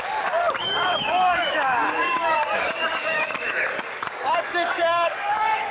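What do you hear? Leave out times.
Many people's voices in a gymnasium, talking and calling out over one another without a break, with a few short high steady tones standing out above them.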